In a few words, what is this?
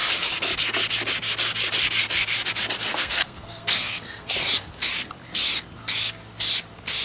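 sandpaper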